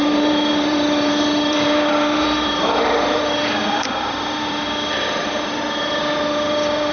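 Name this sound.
plate bending machine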